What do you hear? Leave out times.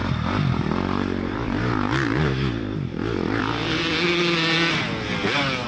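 Several dirt bike engines revving up and down at once, their pitches rising and falling and overlapping, as riders push through mud, with a few short knocks.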